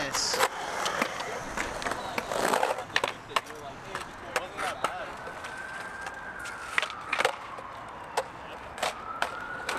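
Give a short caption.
Skateboards on a concrete skatepark: urethane wheels rolling over the concrete, with repeated sharp pops and board-slap landings scattered through it.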